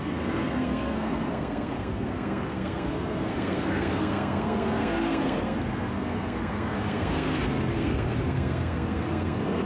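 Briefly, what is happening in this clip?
Hobby stock race cars running laps on a dirt oval, engines revving up and easing off through the turns, with louder swells several times as cars pass close by.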